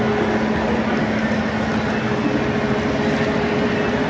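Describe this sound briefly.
O scale model freight train rolling past on the layout track: a steady rumble of wheels and cars on the rails, with a steady electrical-sounding hum underneath.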